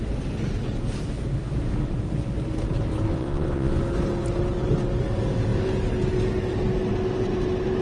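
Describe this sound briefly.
Car engine running and tyres rolling over a dirt track, heard from inside the cabin; the engine note rises and falls gently with the throttle.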